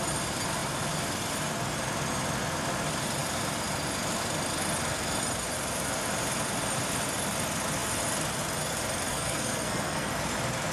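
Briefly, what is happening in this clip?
Loud, unbroken construction-site machinery noise, steady throughout with many held tones over a dense roar. It is loud enough to drown out passing cars and trucks.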